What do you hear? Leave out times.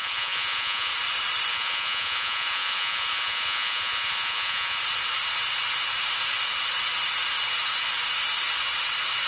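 Power drill boring a new cotter-pin hole at a tie rod end's castle nut.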